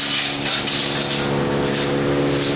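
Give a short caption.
Branch chipper running steadily: an even engine hum with a hiss over it.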